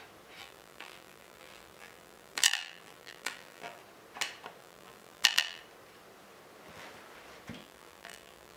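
Small beech knob on its bolt being turned and tightened against a wooden upright: a handful of sharp wooden clicks and taps, the loudest about two and a half and five seconds in. The knob tensions the clamp that holds the lamp's arm.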